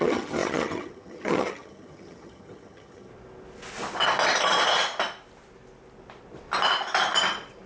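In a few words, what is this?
dishes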